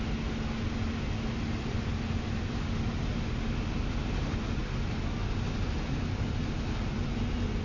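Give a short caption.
Steady engine and road noise heard from inside a moving vehicle in city traffic, with a low steady hum.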